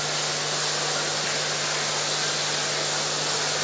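Steady hiss with a low, steady electrical hum underneath: the background noise of an amplified sound system, with no voices.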